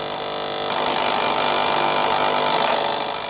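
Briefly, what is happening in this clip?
Ticker timer buzzing.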